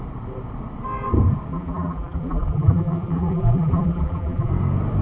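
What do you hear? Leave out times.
Car engine pulling away from near standstill and running steadily as the car gathers speed, heard from inside the cabin.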